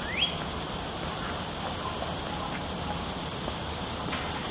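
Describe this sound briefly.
Summer insect chorus: a steady, high-pitched drone of many insects singing together.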